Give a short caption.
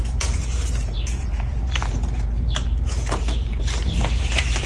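Paper banknotes being handled and counted by hand: soft, irregular rustles and flicks.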